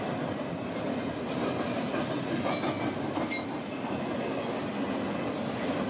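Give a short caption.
Double-stack intermodal freight train's container well cars rolling past: a steady rumble and clatter of steel wheels on rail.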